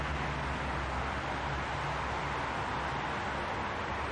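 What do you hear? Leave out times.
Steady city street traffic ambience: a continuous rush of passing vehicles.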